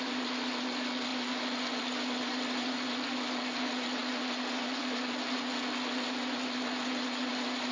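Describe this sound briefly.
Metal lathe running under load as a large Morse-taper twist drill in the tailstock bores into the spinning workpiece: a steady drive hum with an even wash of cutting noise over it.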